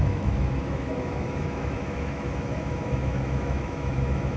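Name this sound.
hum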